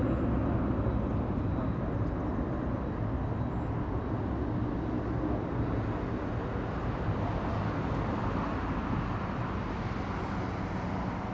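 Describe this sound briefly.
Jet airliner's engines at take-off thrust as it lifts off and climbs out.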